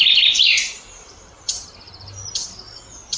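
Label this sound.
bird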